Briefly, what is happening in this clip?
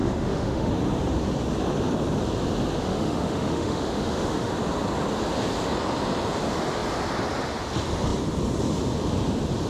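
Ocean surf washing in and breaking against the rocks in continuous swells, with wind buffeting the microphone.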